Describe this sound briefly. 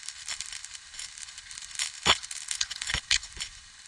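Computer mouse clicking.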